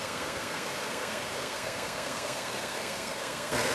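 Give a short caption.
Stream water rushing over rock slabs, a steady hiss.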